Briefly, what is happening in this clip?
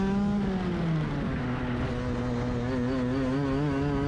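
Racing kart engine heard onboard at full lap pace.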